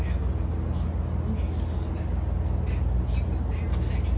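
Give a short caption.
A steady low rumble of outdoor background noise with faint, indistinct voices over it.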